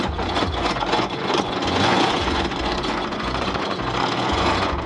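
Anchor chain running out through a catamaran's bow anchor windlass as the anchor is let go, a steady rapid rattle of clanking links.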